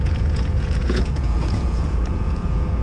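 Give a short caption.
Fishing boat's engine running with a steady low drone, a few light clicks and knocks over it.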